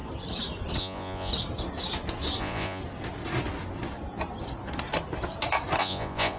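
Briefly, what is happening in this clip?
Small birds chirping in the background, with a handful of sharp metal clicks and knocks from the Logosol Timberjig mill bracket being handled and fitted on the chainsaw bar; the chainsaw is not running.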